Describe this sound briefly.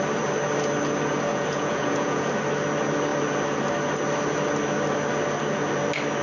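DIY CNC mill spindle running a twist drill into a metal block: a steady cutting hiss with a thin high motor whine.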